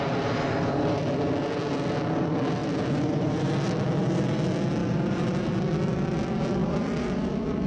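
Lockheed Martin F-22 Raptor's twin Pratt & Whitney F119 turbofan engines running loud as the jet manoeuvres overhead, a steady jet noise whose pitch slowly shifts as it moves.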